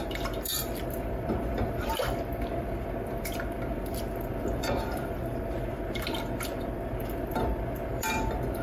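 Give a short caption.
A slotted metal spatula clinking and tapping against a metal saucepan while scooping cooked penne out of its water, with wet drips as the pasta is lifted. It comes as about half a dozen scattered light clicks.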